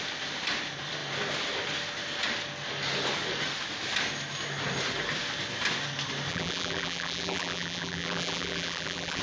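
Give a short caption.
Multihead weigher and horizontal pouch bagging machine running while packing small monosodium glutamate granules.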